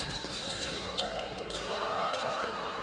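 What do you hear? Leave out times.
Basketball bouncing on a hardwood court during live play in a large hall.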